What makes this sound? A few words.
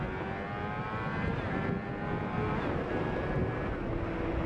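motorcycle engine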